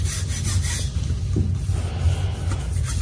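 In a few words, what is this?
blowing through pipe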